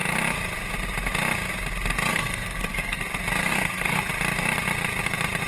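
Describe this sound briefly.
Go-kart's Honda GX200-type clone single-cylinder four-stroke engine running loud at speed, heard from on board.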